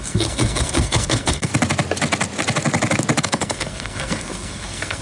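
Felting needle stabbing repeatedly through wool into a foam pad: a fast run of faint soft ticks, several a second, that dies away about four seconds in.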